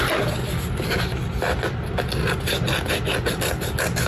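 Paper being handled and trimmed with scissors: soft rustling with a few short, light snips or clicks scattered through.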